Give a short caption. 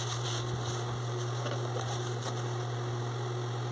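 Sewing machine running as patchwork fabric is fed under the needle, with a steady low hum throughout.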